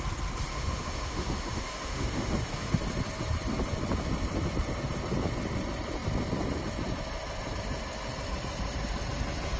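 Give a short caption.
1940 Ford pickup's 221 cu in flathead V8 idling steadily.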